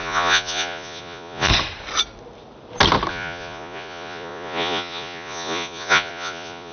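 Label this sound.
digging tool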